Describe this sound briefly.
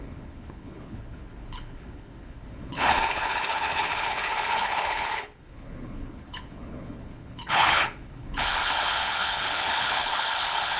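Small electric motors and gearing of a 1962 toy excavator running in bursts as it moves its boom and grab bucket.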